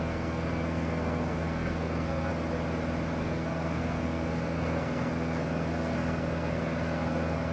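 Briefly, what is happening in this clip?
Light touring aircraft's engine droning steadily in cruise, heard from inside the cabin, with an even pitch and level throughout.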